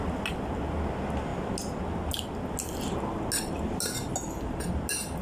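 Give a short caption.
Metal fork and spoon clinking and scraping against a ceramic plate while scooping rice, in a dozen or so irregular sharp clinks.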